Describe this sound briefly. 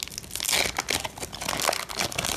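A foil booster-pack wrapper is torn open by hand and crinkled, with loud crackling rips.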